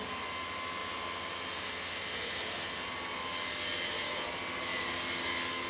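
A workshop machine starts abruptly and then runs steadily: a loud hiss with several steady whining tones, the hiss swelling and easing every second or two.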